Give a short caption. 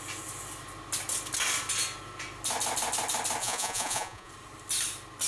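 Automatic bag-packaging machine running: a steady motor hum, with sharp clacks and bursts of air hiss from its pneumatic cylinders.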